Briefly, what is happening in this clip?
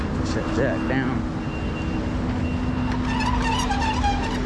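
Rollback tow truck running with its hydraulic winch engaged, a steady hum, while it winches a trailer up the tilted steel bed.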